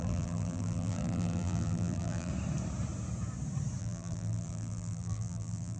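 Steady outdoor background: a low rumble under a constant high hiss, with a few faint short chirps, easing off slightly toward the end.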